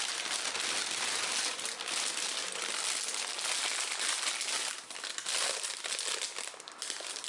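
Plastic packaging rustling and crinkling as a packet of gingerbread cakes is pulled out and handled, a dense crackling rustle that eases briefly twice.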